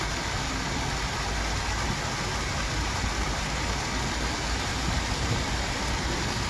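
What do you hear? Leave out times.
Small rock waterfall splashing steadily into a shallow garden pond, an even rushing of falling water.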